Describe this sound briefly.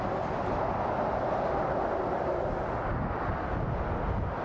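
Continuous heavy motorway traffic: lorries and cars passing at speed, making a steady rushing noise that barely rises or falls.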